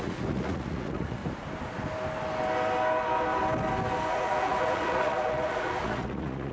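Diesel locomotive's multi-note air horn blowing a long chord for the grade crossing. It swells in about two seconds in and cuts off about six seconds in. Road traffic passes underneath.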